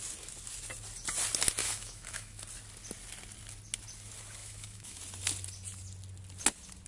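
Dry bamboo leaf litter rustling and crunching while bamboo shoots are cut and pulled out, with two sharp knocks of a long-handled digging spade striking a shoot's base, about one and a half seconds in and near the end.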